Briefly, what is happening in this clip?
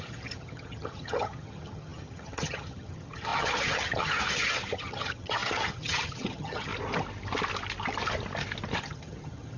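Hands scooping and sloshing through shallow muddy water and mud.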